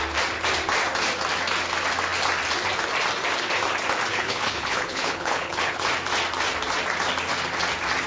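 Audience and performers applauding: many hands clapping densely and without a break.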